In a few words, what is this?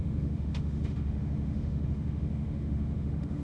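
train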